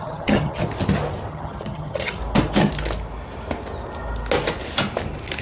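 A Kershaw Blur folding knife cutting through packing tape on a small cardboard box, with about nine irregular sharp clicks and knocks as the blade and hands work the tape and cardboard.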